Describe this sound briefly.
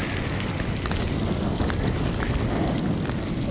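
Strong wind buffeting the camera microphone as a rumbling rush over choppy water in a rain shower, with scattered sharp ticks across it, typical of raindrops striking the camera.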